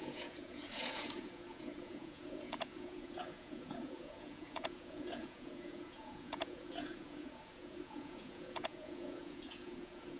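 Computer mouse clicking: five quick double clicks about two seconds apart, over a steady low hum.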